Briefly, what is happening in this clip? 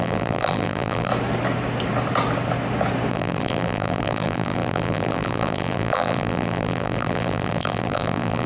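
Gloved fingers handling a small die-cast metal toy car: sparse, irregular light clicks and taps, a few sharper ones, over a faint steady hum.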